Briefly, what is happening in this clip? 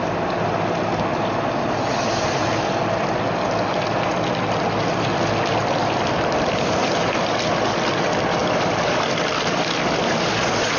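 A pushed barge convoy moving slowly past at close range: water rushing and splashing along the steel hull, growing steadily louder, over the steady hum of the pushboat's diesel engine.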